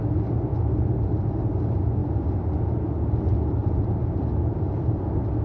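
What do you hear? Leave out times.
Steady low rumble of road and engine noise inside a car's cabin while driving at highway speed.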